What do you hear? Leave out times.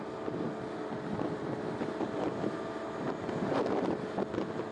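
1989 Ford L-9000 grain truck running parked while its hydraulic hoist raises the dump bed.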